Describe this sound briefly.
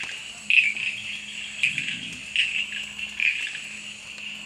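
Male Amboli bush frog (Pseudophilautus amboli) calling.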